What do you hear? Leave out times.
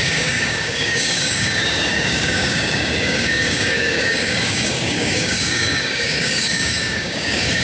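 Cars of a mixed freight train rolling past close by, wheels clattering on the rails, with a steady high-pitched wheel squeal.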